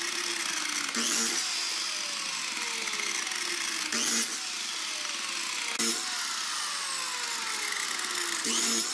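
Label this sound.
miter saw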